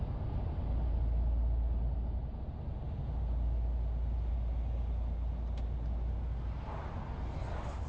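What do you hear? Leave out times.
MAN TGX 470 truck heard from inside the cab while driving: a steady, deep diesel engine and road drone.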